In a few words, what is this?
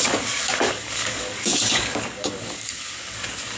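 cooking pot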